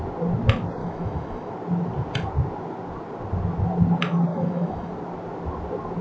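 Three sharp computer mouse clicks, spaced about a second and a half apart, over a faint low background rumble.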